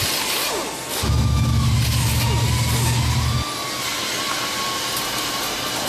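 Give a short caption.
Ferrari F430's V8 engine.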